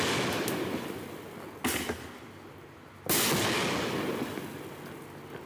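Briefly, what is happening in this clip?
Black Cat Kingdom 16-shot consumer fireworks cake firing shot after shot.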